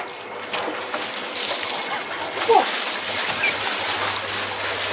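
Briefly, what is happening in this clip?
Water sloshing and splashing in a tipped cement mixer drum.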